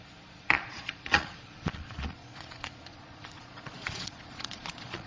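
Handling noise: two sharp knocks about a second and a second in, then scattered small clicks and plastic crinkling as a charger cable and plastic bag are moved about on a countertop, over a faint steady hum.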